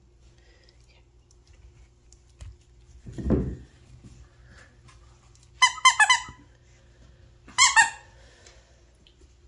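Squeaky plush dog toy squeezed by hand: a quick run of three or four squeaks about five and a half seconds in, then one more short squeak about two seconds later. A dull thump comes earlier, about three seconds in.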